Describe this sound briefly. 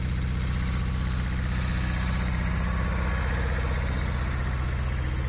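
Tractor engine running as it pulls a seed drill across the field.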